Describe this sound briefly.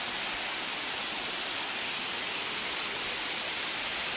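Waterfall pouring with a steady rushing hiss, unchanging throughout.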